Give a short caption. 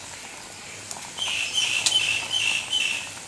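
Birds chirping outdoors.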